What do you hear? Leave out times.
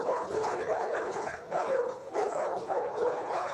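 Dogs barking in a shelter kennel block.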